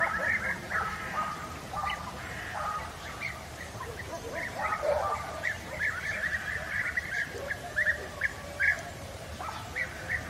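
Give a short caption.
A flock of European bee-eaters calling in flight, many short calls overlapping one another continuously.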